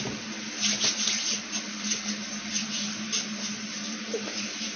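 Room tone: a steady low hum, with a few faint soft clicks in the first two seconds.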